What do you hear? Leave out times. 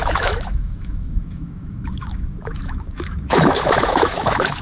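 A hooked trout splashing at the water's surface as it is played on rod and reel: four separate bursts of splashing.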